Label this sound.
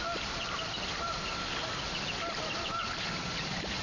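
bird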